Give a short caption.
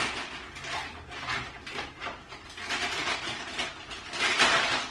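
Dry cereal being poured and handled at a kitchen counter: cereal rattling into metal dog bowls, packaging rustling, and bowls clinking, in uneven bursts.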